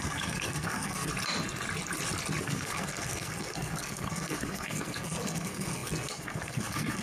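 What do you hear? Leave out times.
Coconut milk boiling in a pot: a steady bubbling with scattered small pops.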